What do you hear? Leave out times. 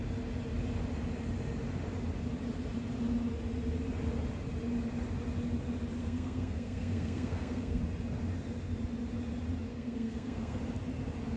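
Long autorack freight train rolling past, a steady low rumble with a steady hum over it.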